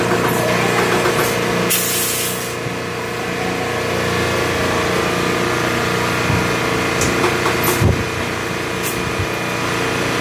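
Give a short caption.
Butler HP tire changer running with a steady motor hum while a tire is worked onto an alloy rim, with a few sharp metallic knocks.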